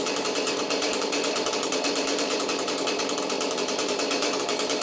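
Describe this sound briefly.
Petrol two-stroke chainsaw running, held at high revs for a long stretch while cutting branches.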